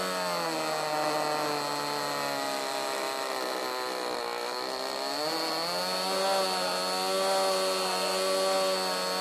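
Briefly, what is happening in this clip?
O.S. 25 model-aircraft two-stroke glow engine running on a bench stand, brought back to life after at least ten years in storage. It runs at a high, buzzing speed that sags and picks up again several times.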